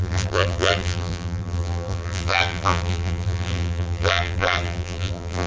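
Pomeranian puppy yapping: short barks in three quick pairs about two seconds apart, with a fainter one near the end.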